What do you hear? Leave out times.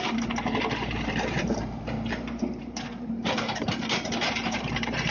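A heavy machine's diesel engine runs close by with a steady hum, mixed with scattered clanks and knocks.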